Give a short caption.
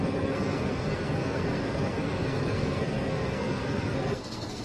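Tobu 50090 series electric train standing at the platform, its onboard equipment running with a steady, dense hum heard close beside the car.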